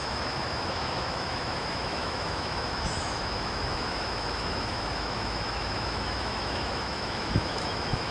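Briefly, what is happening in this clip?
Outdoor ambience: a steady high-pitched insect drone over a constant background hiss.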